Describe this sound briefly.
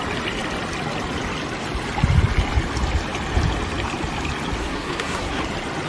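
A creek running steadily.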